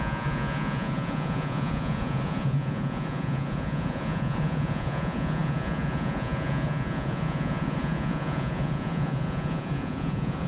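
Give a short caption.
Small Kubota tractor's engine running steadily under load, driving a front-mounted snowblower that is throwing snow, heard from inside the cab.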